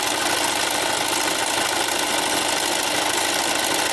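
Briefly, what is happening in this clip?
Domestic electric sewing machine running steadily at speed, its needle stitching through tulle netting.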